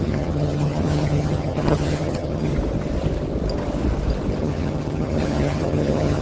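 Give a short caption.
Small boat's motor running steadily while underway, with water rushing past and wind buffeting the microphone.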